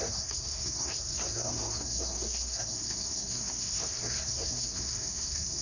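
A steady, high-pitched insect chorus that runs on without a break, with faint voices of people milling around beneath it.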